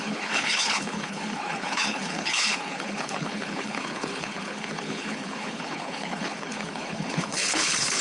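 A bat strike smashing breakable items about seven and a half seconds in, a quick cluster of sharp cracks with clinking shards. Earlier come a few lighter clinks of hard objects knocking together.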